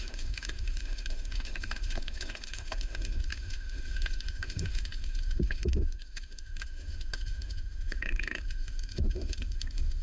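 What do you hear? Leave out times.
Muffled underwater sound picked up by a submerged camera.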